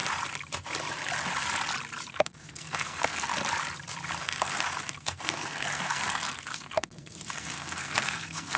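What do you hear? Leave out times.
Soaked red dirt chunks squeezed and crumbled by hand in a tub of water, with gritty crumbling and water trickling, dribbling and sloshing back into the tub. The sound comes in irregular bursts with short pauses.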